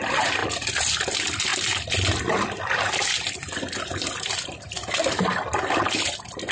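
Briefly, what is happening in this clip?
Water poured from a plastic mug over long hair, splashing and pattering onto the wet ground in repeated, uneven pours.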